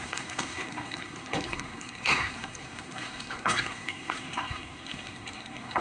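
Chicken pieces with tomato paste and spices sizzling in oil on a tawa while a wooden spatula stirs them slowly, with scattered scrapes and knocks of the spatula on the pan, the sharpest about two seconds in.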